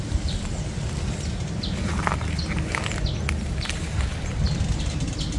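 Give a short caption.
Leafy branches rustling and small stems snapping as young leaves are pulled off a tree by hand, heard as scattered sharp clicks over a steady low rumble.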